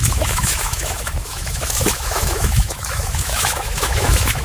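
Feet wading and sloshing through shallow muddy water, with scattered small splashes over a steady low rumble.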